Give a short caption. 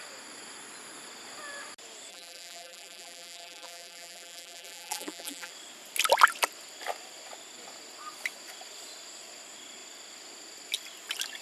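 Water sloshing and splashing over a steady background of insects droning at several high pitches.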